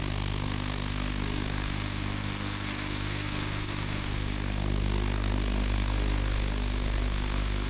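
Steady low electrical hum with constant hiss: the noise floor of an analog FPV video recording, with no distinct event. The low end swells slightly a little past the middle.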